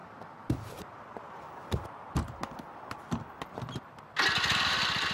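A few sharp clicks, then a motor scooter's engine starting up about four and a half seconds in, with a sudden noisy burst that settles into a low running pulse.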